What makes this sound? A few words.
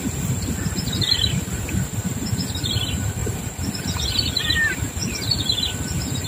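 bird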